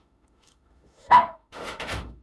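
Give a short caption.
Two people eating chicken biryani with their hands: quiet chewing and mouth sounds, broken by a few sharp knocks and clicks.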